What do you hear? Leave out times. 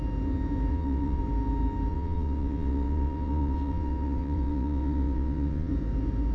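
Twin jet engines of an Airbus A320-family airliner climbing after takeoff, heard inside the cabin as a steady, loud rush with a constant high whine.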